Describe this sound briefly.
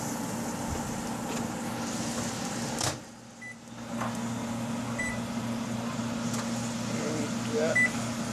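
Microwave oven humming.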